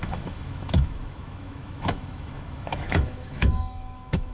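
Clicks and knocks of a pickup's rear bench seat cushion and its trim being handled, the loudest two close together about three seconds in, with a brief steady ring between the last two knocks.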